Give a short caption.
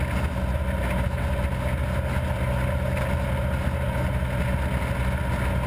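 Harley-Davidson V-twin motorcycle engine running steadily at highway cruising speed, with wind and road noise rushing over the microphone.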